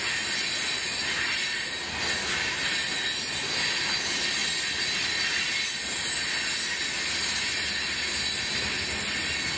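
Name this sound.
freight train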